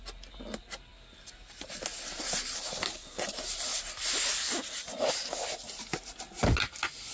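Hands handling a boxed Hot Wheels set: soft rustling and scraping of the packaging with small clicks, then a couple of sharp knocks about six and a half seconds in.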